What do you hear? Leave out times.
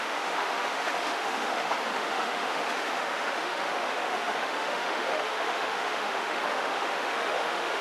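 Steady open-air background noise, an even rushing hiss with no distinct events, and a few faint ticks.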